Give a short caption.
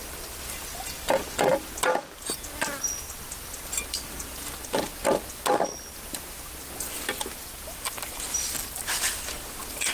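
Meat cleaver chopping raw chicken on a wooden stump chopping block.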